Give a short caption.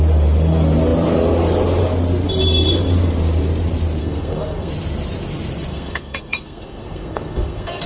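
Metal spatula working vegetable filling on a dosa griddle.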